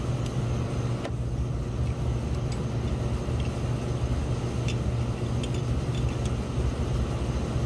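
Steady low hum of rooftop refrigeration equipment running, with a few faint metallic clicks from a copper swaging tool being handled.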